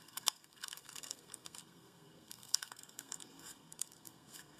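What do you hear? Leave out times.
Fingers poking, squeezing and kneading old, bubbly slime in a plastic tub, making many sharp, irregular pops and clicks as air pockets in the slime burst.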